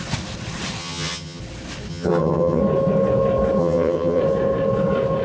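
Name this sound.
pouring powder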